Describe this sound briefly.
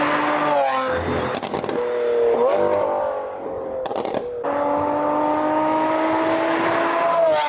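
Lamborghini Aventador SVJ's naturally aspirated V12, breathing through a Valvetronic Designs equal-length titanium race exhaust, passes by while accelerating hard through the gears. The engine note climbs with each pull and drops sharply at every upshift, with sharp exhaust cracks between pulls.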